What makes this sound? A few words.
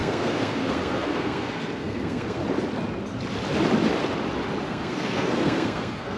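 ocean waves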